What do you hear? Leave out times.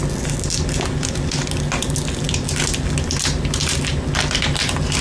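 A Hi-Chew fruit-chew wrapper crinkling as it is unwrapped by hand, a run of small irregular crackles.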